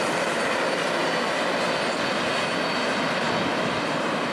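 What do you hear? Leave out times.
A Canadian Pacific double-stack intermodal train running away down the line.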